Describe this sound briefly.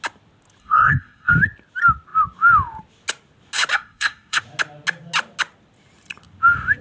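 Ringneck parrot whistling in several short phrases of quick, wavering notes that glide up and down, between runs of sharp clicks.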